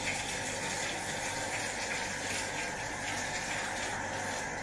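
Shower running behind a closed shower curtain: a steady, even spray of water.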